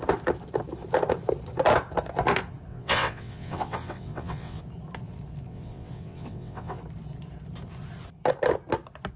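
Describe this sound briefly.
Plastic lunch containers, lids and a cutlery tray being handled and fitted together.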